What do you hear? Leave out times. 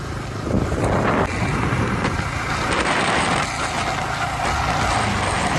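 Yamaha motorcycle engines running at steady cruising speed.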